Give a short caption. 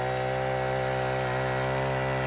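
Oshima 2P earth auger's 49.9 cc single-cylinder two-stroke engine running steadily at high speed as the auger bores into hard, root-filled soil.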